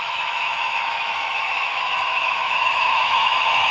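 HO-scale model train, a Jouef BB 67455 diesel locomotive hauling coaches, running along the track. It makes a steady whirring rattle of motor and wheels on the rails, which grows louder in the second half as the coaches pass close by.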